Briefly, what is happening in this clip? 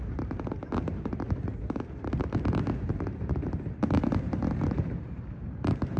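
Aerial fireworks bursting in rapid succession: many overlapping pops and crackles over a continuous low rumble of booms.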